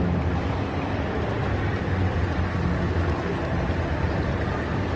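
Steady low rumble with a constant hum, typical of a running motor.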